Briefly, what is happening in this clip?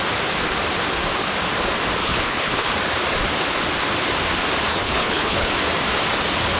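Steady rushing of a shallow creek flowing over flat shale ledges in a gorge.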